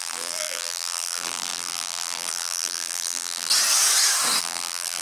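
Several electric mini offroad RC cars racing: the high whines of their motors rise and fall over and over as they accelerate and brake, over a steady hiss.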